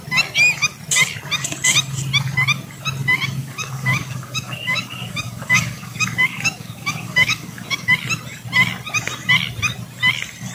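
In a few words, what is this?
animal chorus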